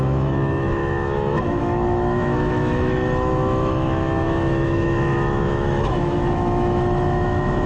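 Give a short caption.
Ferrari FXX K's V12 engine heard from inside the cockpit, running at high revs and upshifting through the upper gears into seventh.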